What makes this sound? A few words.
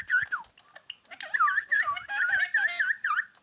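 parrot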